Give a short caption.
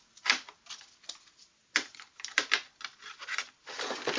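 Plastic handling sounds from single-serve coffee pods and a Mind Reader Anchor plastic pod drawer: many sharp clicks and taps as pods are set into the drawer's slots, with short sliding scrapes as the drawer is pushed in and pulled out.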